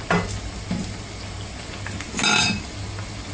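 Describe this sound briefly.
Metal slotted spoon and fork clinking as fried bhajis are lifted out of a frying pan.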